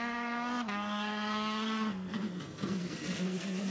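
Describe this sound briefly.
Rally cars at full throttle on a gravel stage, engines revving up and dropping sharply again and again through gear changes and lifts for corners. Several cars are heard in turn, with gravel hiss under the engines.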